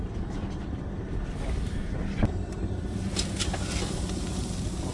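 Steady low hum of a boat's engine, with wind buffeting the microphone. A single sharp knock comes about two and a half seconds in.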